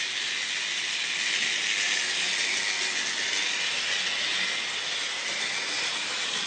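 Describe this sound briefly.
Model railway train running on metal track: a steady hiss of wheels and motor with a light rattle of the wagons.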